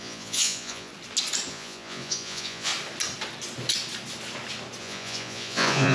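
Scattered light clicks and ticks, about seven in four seconds, from things being handled on a kitchen counter. A brief voice sound comes about six seconds in.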